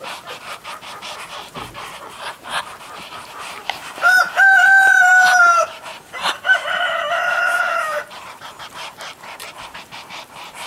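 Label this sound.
rooster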